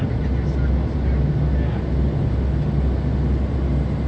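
Steady low drone inside the cabin of a P-8A Poseidon patrol jet in flight: engine and airflow noise heard through the fuselage, constant and unbroken.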